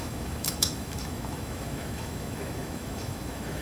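A few faint computer mouse clicks over near silence: two close together under a second in, and one more near the end.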